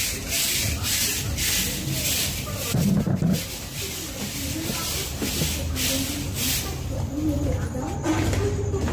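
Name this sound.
broom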